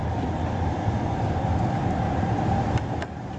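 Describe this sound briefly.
Metal spoon and fork clinking a few times on a plate while eating, over a loud steady background rumble and hiss.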